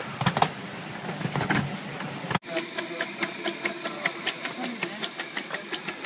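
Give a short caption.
Miniature railway train running along the track, its wheels clicking and knocking over the rail joints with a low rumble.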